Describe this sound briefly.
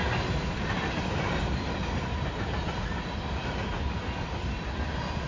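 Freight train's hopper cars rolling past close by: a steady heavy rumble with wheels clacking over rail joints.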